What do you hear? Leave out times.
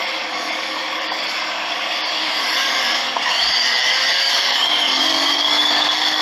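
Dirt bike engine revving up through the gears.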